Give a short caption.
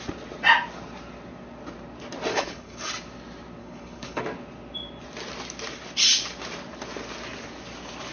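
Handling sounds of a cardboard shipping box being opened: cutting and pulling at the box, crumpled packing paper rustling and a cloth bag being handled, heard as scattered rustles and clicks with a few brief louder scrapes.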